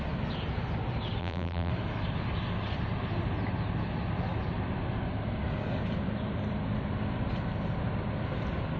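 Steady low hum of a large vehicle carrier's engines as the ship moves slowly past at close range, under a steady haze of outdoor noise.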